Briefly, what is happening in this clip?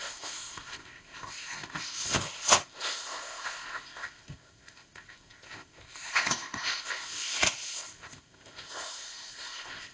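Pages of a glossy photobook turned by hand one after another: about a dozen short paper rustles with soft taps and quiet gaps between them.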